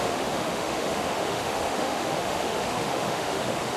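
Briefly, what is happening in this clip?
Fast river water rushing over boulders and spilling from an intake gate, a steady rush.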